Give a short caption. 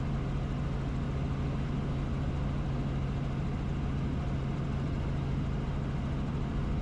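Helicopter in flight: the steady drone of its engine and rotors, with a strong, even low hum.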